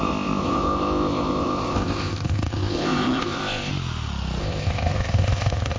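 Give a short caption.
Yamaha WR450F's single-cylinder four-stroke engine running as the dirt bike is ridden slowly along a trail, its pitch rising and falling with the throttle.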